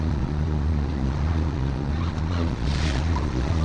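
Steady low hum of an idling boat engine, with wind buffeting the microphone and water sloshing against the hull.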